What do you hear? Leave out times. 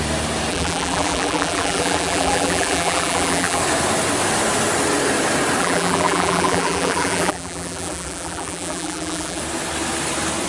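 Large intercity buses driving past on a rain-wet road: diesel engines running under a steady hiss of tyres on wet asphalt. The sound changes abruptly several times as one clip cuts to the next.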